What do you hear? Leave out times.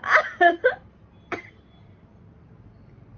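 A woman sneezing and spluttering with a mouthful of water, set off by sneezing powder.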